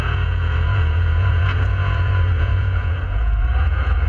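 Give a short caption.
Yamaha YXZ1000R side-by-side's three-cylinder engine running under throttle, heard from inside the open cab. Its pitch rises and falls several times as engine speed changes.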